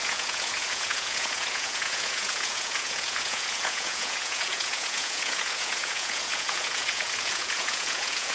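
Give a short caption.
Small waterfall: a thin stream of water falling over rock ledges and splashing onto the rocks below. A steady, hissing rush of water with many small close-up splashes pattering through it.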